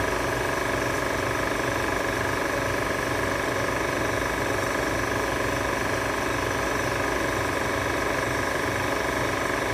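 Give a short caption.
Steady mechanical drone with several held tones, like a motor running at an even speed.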